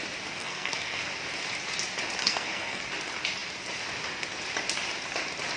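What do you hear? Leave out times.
Steady rain falling on a roof, with single louder drops ticking now and then on hard surfaces.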